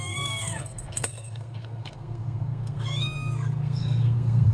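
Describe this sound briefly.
Very young kittens mewing: many short, high-pitched mews that rise and fall in pitch.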